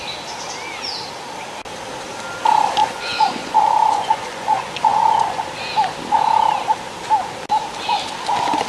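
Outdoor animal calls: faint high bird chirps at first, then from about three seconds in a rhythmic series of mellow hooting notes, some long and some short, repeating without pause.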